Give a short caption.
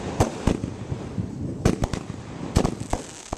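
Consumer firework cakes of 200 and 500 grams, fused together on a finale board, firing in rapid succession.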